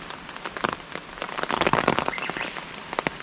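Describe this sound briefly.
Steady rain falling.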